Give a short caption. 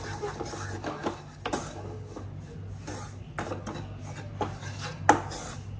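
A wooden spatula scraping and stirring a crumbly flour mixture for kasar in a non-stick pan.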